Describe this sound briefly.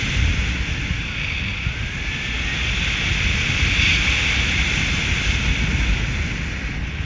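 Wind rushing over a paraglider pilot's camera microphone in flight.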